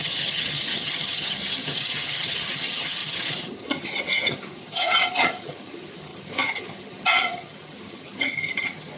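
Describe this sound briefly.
Puffball mushroom slices sizzling steadily in butter and avocado oil in a cast-iron skillet, with a metal spatula scraping and knocking against the pan as the pieces are turned.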